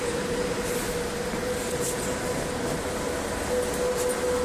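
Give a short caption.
Moskva-2024 metro train heard from inside a carriage.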